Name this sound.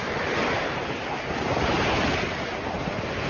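rushing water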